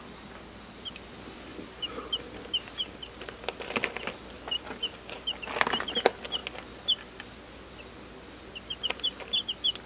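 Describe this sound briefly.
Young chicks peeping: short, high cheeps in quick runs through most of the clip.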